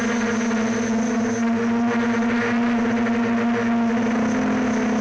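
Quadcopter's electric motors and propellers humming loudly and steadily, heard up close through the onboard camera's microphone, the pitch shifting only slightly as the craft manoeuvres.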